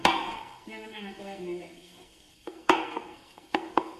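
Wooden spatula stirring a mash of cassava and egg in a nonstick frying pan, knocking sharply against the pan about a quarter second in and again near three seconds, with a few lighter taps near the end.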